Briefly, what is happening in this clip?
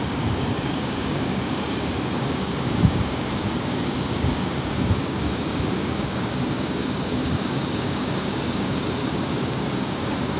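Wide waterfall rushing steadily.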